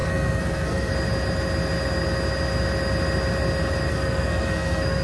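Helicopter in flight heard from inside the cabin: a steady engine and rotor drone with a constant whine over it.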